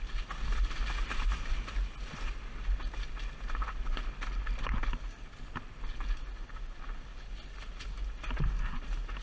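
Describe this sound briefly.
Mountain bike descending a dry, leaf-covered dirt trail: tyres rolling over leaves and dirt and the bike rattling, with wind buffeting the helmet-mounted microphone. Sharp knocks from bumps come now and then.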